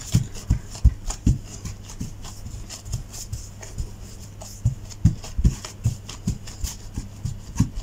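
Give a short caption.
Gloved hands pressing and patting a log of soft butter dough on a floured table: a quiet run of irregular soft thumps and taps.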